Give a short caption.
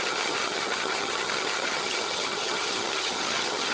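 High-velocity pet dryer blowing steadily: rushing air with a faint whine.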